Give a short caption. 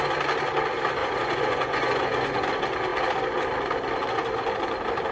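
Ryobi TS1344L miter saw's universal motor starting on a trigger squeeze and running at full speed with a steady whine.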